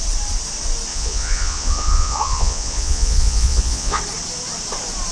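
Outdoor summer ambience: a steady high insect drone, with a few faint distant calls or voices and a low rumble on the microphone.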